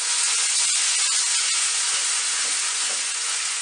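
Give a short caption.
Ground onion and ginger paste sizzling in hot mustard oil in a kadai while it is stirred with a steel ladle.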